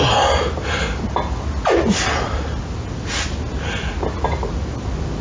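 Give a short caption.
A weightlifter's sharp, forceful breaths during a set of presses.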